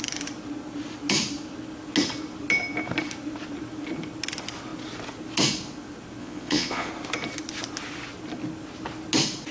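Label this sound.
torque wrench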